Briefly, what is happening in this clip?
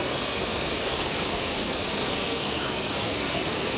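The Rhine Falls' whitewater rushing over the rocks in a loud, steady, unbroken wash of water noise.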